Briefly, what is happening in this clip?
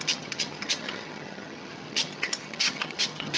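Hands working through towel-dried hair coated in leave-in product, making quick, irregular crackling clicks and rustles.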